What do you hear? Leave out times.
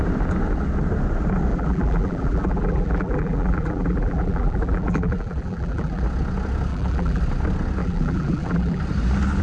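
Land Rover Discovery 2 on the move, heard from underneath at the rear axle: a loud, steady rumble of road, tyre and wind noise.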